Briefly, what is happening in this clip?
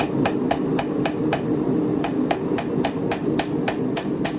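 Hand hammer striking a red-hot W1 steel rod held in tongs on a steel anvil while forging it.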